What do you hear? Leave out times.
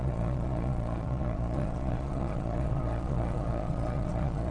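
Interior running noise of a Volvo B9TL double-decker bus on the move: its six-cylinder diesel engine and loud cooling fan make a steady drone.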